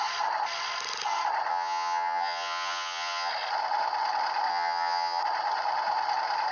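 Radio-controlled model excavator running: a steady high whine from its small electric motor, dropping out briefly a couple of times and easing off for about a second midway, over a constant mechanical scraping clatter.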